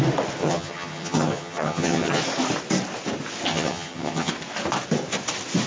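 Calves moving about a wooden barn: irregular knocks and scuffs of hooves and bodies against the floor and boards.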